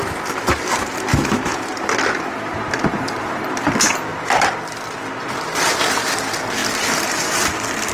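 Unpacking noise: polystyrene foam packing being handled and pulled away, with scattered scrapes and clicks and a couple of louder knocks about three and a half seconds in, then steady crinkling of a plastic bag wrapped around a sewing machine head.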